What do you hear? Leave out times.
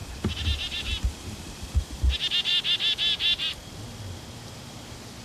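Two rapid trills of quickly repeated high notes from a small woodland animal.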